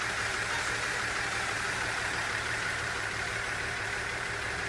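Aizu Railway diesel railcar standing at the platform with its engine idling: a steady low drone with a constant hiss above it.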